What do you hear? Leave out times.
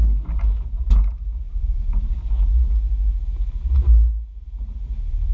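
Deep, steady rumble from a Jeep crawling slowly over a rocky trail, picked up by a camera mounted on the vehicle's side. Several knocks and clunks sound over it, four of them clearly.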